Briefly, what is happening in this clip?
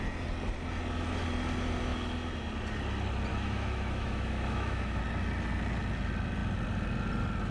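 ATV engine running steadily while riding along the trail.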